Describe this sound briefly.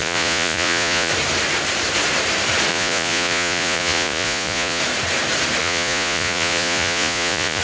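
Handheld propane torch burning with a steady hissing roar as it heats a part on the vehicle's underside.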